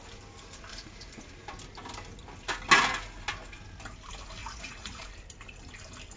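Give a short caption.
Tap water running into a steel sink and splashing over vegetables and cabbage leaves being rinsed by hand in a clay bowl.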